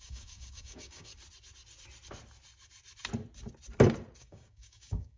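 A small brass wire brush scrubbing rust off an old steel wrench in rapid back-and-forth strokes. The scrubbing stops after about three seconds and gives way to a few knocks of tools being handled, the loudest about four seconds in.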